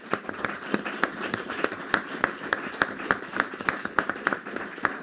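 Audience applauding: many people clapping in dense, irregular claps, thinning out near the end.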